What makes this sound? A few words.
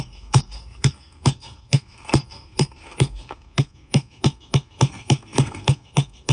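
hammer and chisel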